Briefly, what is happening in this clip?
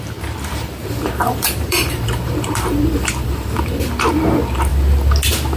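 Close-up eating sounds: a person chewing food, with a metal spoon clinking sharply against the plate a few times as spoonfuls are scooped.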